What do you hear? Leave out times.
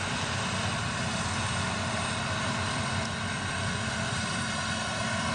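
Claas Lexion 770 TT tracked combine harvester running steadily while threshing rapeseed: a constant low engine drone with a high, steady whine over it.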